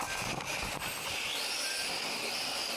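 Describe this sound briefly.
Mini RC cars' electric motors whining, the pitch rising and falling.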